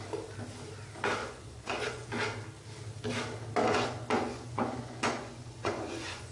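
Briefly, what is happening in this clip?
A wooden spatula scraping and knocking against a non-stick frying pan while stirring diced capsicum, carrot and corn.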